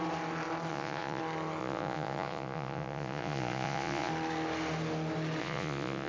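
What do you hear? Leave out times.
Engines of Ginetta G20 race cars running hard, several at once, a loud steady mechanical note whose pitch drifts slowly up and down.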